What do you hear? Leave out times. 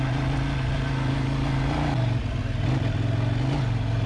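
Twin-cylinder adventure motorcycle engine pulling up a dirt track, its note rising and falling with the throttle.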